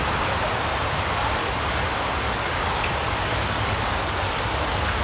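Steady rushing of a mountain brook's flowing water, an even hiss with no breaks.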